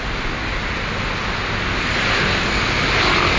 Civic Blvd., Taipei City - Traffic Sound
Traffic Sound
Binaural recordings
Sony PCM D100+ Soundman OKM II
2 May 2014, 11:54